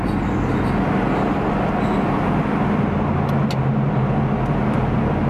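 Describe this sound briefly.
Steady road noise and engine hum inside a moving car's cabin.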